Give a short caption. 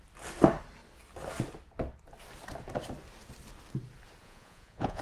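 Gloved hands handling frozen baguettes and their cardboard packaging, with soft scrapes, taps and rustles.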